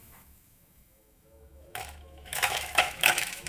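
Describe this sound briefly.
Chicken pieces sizzling in hot cooking oil in a wok while a wire spider strainer scrapes and scoops them out, now browned and cooked through.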